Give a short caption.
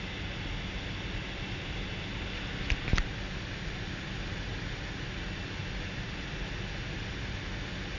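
de Havilland DHC-3 Otter turboprop's engine and propeller heard from inside the cabin while climbing after takeoff.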